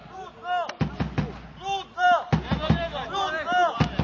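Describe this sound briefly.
Voices shouting across a football pitch during play: loud calls.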